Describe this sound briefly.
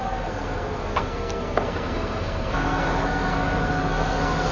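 Mobile crane's diesel engine running while the crane lowers a wooden mast.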